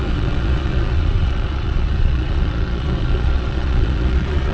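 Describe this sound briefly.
Honda Click scooter's single-cylinder engine running steadily as it pulls a sidecar along, heard from the sidecar with road and wind noise.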